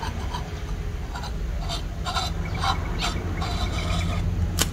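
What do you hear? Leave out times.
Small metal palette knife scraping against the edge of a painted canvas in quick, short strokes, in three bursts.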